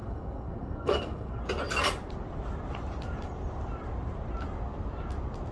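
A split firewood log set down onto a small metal fire tray: one sharp knock about half a second in, then a short clatter of wood against metal shortly after.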